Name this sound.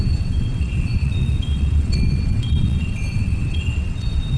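wind chime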